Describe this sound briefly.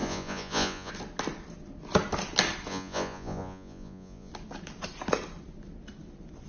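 A deck of tarot and oracle cards being shuffled and handled.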